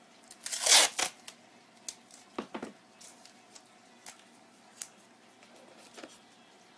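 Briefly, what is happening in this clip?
Newspaper crinkling and tape being handled.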